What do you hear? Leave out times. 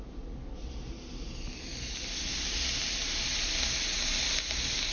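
Hookah tobacco sizzling under a hot coal resting directly on it in the bowl, with no foil or screen between them, heard with the microphone held right at the bowl.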